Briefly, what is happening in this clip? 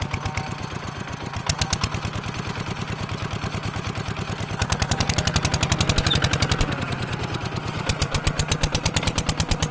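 Kubota ZT180 single-cylinder diesel engine running with a fast, even chugging pulse.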